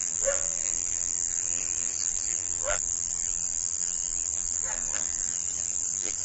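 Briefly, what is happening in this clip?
Insects give a steady high-pitched drone throughout.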